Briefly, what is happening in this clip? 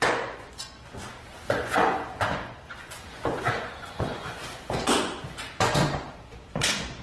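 Galvanized sheet-metal duct pieces being handled, giving a dozen or more sharp clanks and knocks at an uneven pace.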